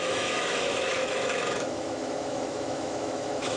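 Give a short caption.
Wood lathe spinning a segmented bowl at about 1,200 rpm while a turning tool takes roughing cuts inside it, an interrupted cut through raw, protruding segment ends.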